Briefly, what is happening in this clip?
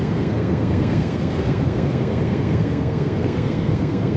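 Freight train cars rolling steadily across a railroad bridge: a continuous loud rumble of steel wheels on rail, with scattered clicks over the rail joints and a few brief high wheel squeals.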